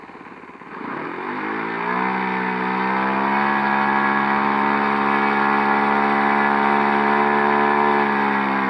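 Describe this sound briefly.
A four-stroke model airplane engine running on the ground.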